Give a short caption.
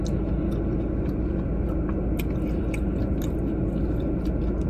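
Close-up chewing of soft food, with scattered light clicks of a metal fork against a plastic food tray, over a steady low hum.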